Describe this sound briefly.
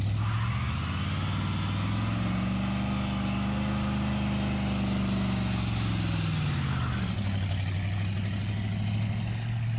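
1969 AMC Rebel's 290 V8 running under way, heard from inside the cabin with a steady engine note.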